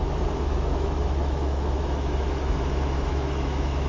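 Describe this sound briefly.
Steady car driving noise heard from inside the cabin: a low engine and drivetrain hum with tyre and road noise on a wet road.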